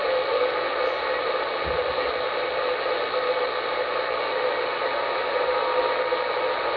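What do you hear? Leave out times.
Single-sideband CB radio receiver on channel 38 putting out steady static hiss from the open 11-metre band, with a faint steady whistle running through it and no station coming through.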